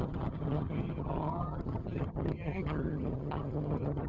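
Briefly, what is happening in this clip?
Strong offshore wind buffeting the microphone on the deck of an anchored sailboat: loud, steady, gusty wind noise.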